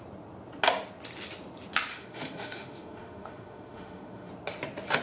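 Small hard plastic clicks and taps from handling an action camera and its battery pack: two sharp clicks about a second apart, then a quick run of clicks near the end.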